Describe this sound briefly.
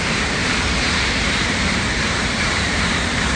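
Shinkansen bullet train rushing past a station platform at speed.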